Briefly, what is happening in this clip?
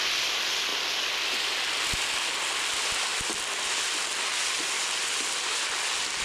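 Loud, steady sizzling of chopped tomatoes frying in hot oil in an iron wok over a wood fire, stirred with a metal ladle.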